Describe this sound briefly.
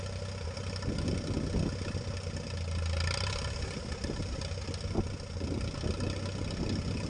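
Allis-Chalmers WD tractor's four-cylinder engine running steadily while the tractor works a box scraper through the feed-lot mud, with wind gusting on the microphone now and then.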